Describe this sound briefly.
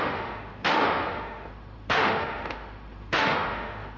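Heavy blows against a metal airlock door: a creature battering it in an attempt to break through.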